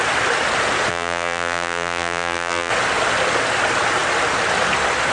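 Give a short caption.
Water spilling over a low weir into a foaming pool, a steady, even rush of running water.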